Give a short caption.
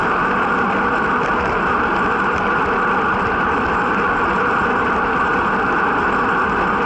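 Steady rush of wind over the microphone of a bicycle-mounted camera, mixed with tyre noise on the road surface, as the bicycle descends at speed.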